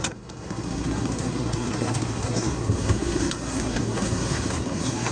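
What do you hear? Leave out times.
A Zastava 101's four-cylinder petrol engine running steadily, heard from inside the car's cabin.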